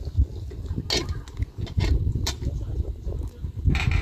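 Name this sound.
cooking pots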